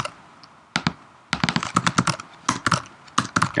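Typing on a computer keyboard: irregular single keystrokes, a pause of about a second, then a quicker run of keys.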